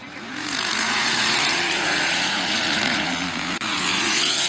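Several motocross bikes racing past at full throttle, their engine notes rising and falling as the riders rev through a corner and over jumps, louder over the first second. The sound drops out for an instant about four seconds in.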